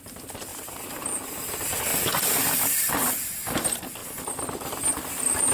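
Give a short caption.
Mountain bike tyres rolling and sliding over a loose, sandy dirt trail, the noise swelling and fading several times as the bike comes close to the microphone.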